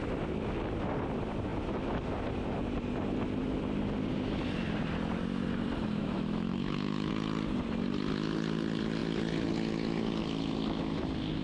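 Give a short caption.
Vehicle engine running under steady wind noise on the microphone while driving along a road.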